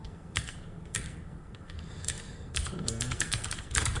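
Typing on a computer keyboard: two separate keystrokes, then a quick run of keystrokes in the last second or so.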